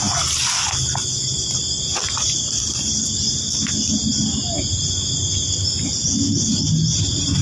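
Steady, high-pitched chorus of insects, with a single sharp click about a third of the way in and some low rustling near the end.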